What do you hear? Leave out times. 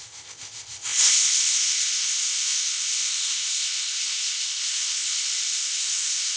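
Stovetop pressure cooker on a gas burner venting steam through its weight valve: long loud hisses with a quieter rumbling stretch between them.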